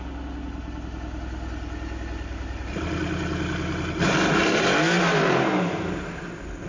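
Mercedes-AMG GT R Pro's 4.0-litre twin-turbocharged V8, just started, running at a steady idle through the exhaust. About three and a half seconds in it is revved once, the pitch rising and falling over a couple of seconds, before it settles back to idle.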